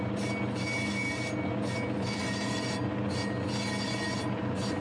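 Metal lathe turning the inside of a cast model-engine flywheel at slow speed, with the tool cutting in a steady scraping squeal over the machine's hum. The cutting noise dips and returns in a repeating pattern about every second and a half.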